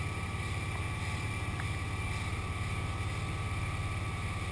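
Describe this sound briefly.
Motorboat engine running steadily at towing speed, a constant low drone with a faint steady whine over it, mixed with the rush of the boat's wake.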